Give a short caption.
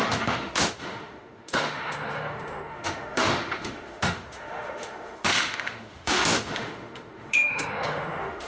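Gunshots: about eight sharp reports at uneven intervals, some much louder than others.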